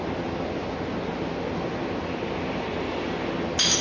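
Milwaukee core drill running steadily, its core bit boring into the wall, with a short metallic clink near the end.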